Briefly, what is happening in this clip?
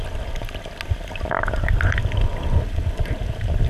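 Muffled underwater sound of shallow sea water heard by a camera held just below the surface: a continuous low rumble and slosh of moving water.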